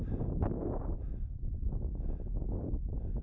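Wind buffeting the action camera's microphone: a heavy, uneven low rumble with a few brief rushing swells.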